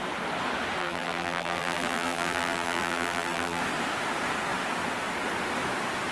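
A waterfall rushing steadily, the constant noise of falling water.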